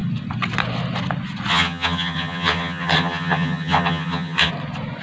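A sheet of red printer paper crinkling and crackling as hands crease and fold it into an origami boat, with irregular sharp crackles, the loudest about four and a half seconds in.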